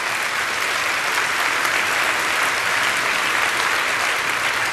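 Congregation applauding: steady, dense clapping that eases off slightly near the end.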